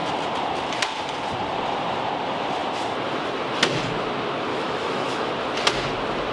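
Nail gun firing three sharp shots a couple of seconds apart as ceiling boards are fastened overhead, over a steady rushing hum.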